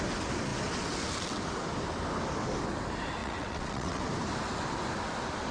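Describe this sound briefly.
Surf breaking against a rocky shore.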